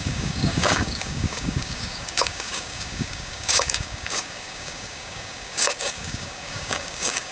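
Knife cutting cauliflower florets on a wooden chopping board: three sharp knocks of the blade hitting the wood, the last one the loudest.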